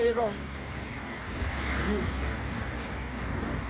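A steady low rumble of road traffic, growing stronger about one and a half seconds in.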